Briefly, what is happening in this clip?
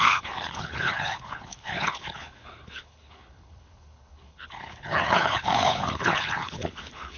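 Two German Shepherds play-fighting, making repeated bursts of vocal sounds.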